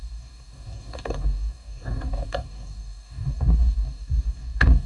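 Irregular clunks and knocks of handling on a small belt-driven metal lathe as it is set up to run at a higher speed, over an uneven low rumble, with a sharp knock near the end.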